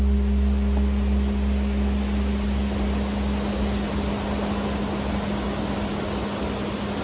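Ocean surf breaking on a sand beach, an even wash of wave noise that grows as a steady low humming tone fades out over the first half.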